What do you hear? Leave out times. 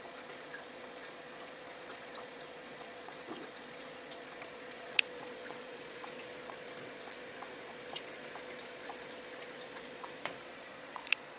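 A thin trickle of water running from a bathroom sink faucet, a faint steady hiss, with scattered sharp drips and small clicks as a cat laps from the stream.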